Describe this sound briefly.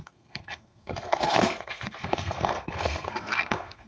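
A rigid cardboard perfume box being handled and opened.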